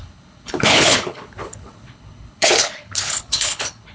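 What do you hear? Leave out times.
Pieces of trash dropped one after another into a paper grocery bag.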